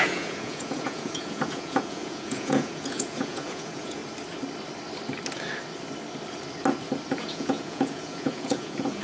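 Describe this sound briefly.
Small screwdriver working the screws out of an Antminer U3's metal heatsink: scattered light metallic clicks and taps.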